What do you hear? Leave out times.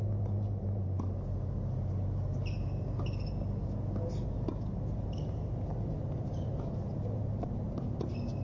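Tennis rally on a hard court.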